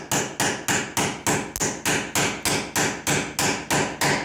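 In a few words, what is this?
chisel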